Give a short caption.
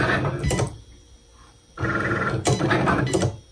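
Cricut Explore Air 2 cutting machine cutting cardstock: its motors run in short start-stop bursts, about a dozen, with brief silences between, as the blade carriage and mat rollers move through the cut.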